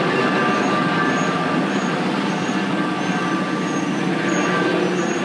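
Low-flying aircraft passing overhead: a steady engine drone, several held tones over a broad rumble, slowly fading. A faint high chirp repeats about twice a second.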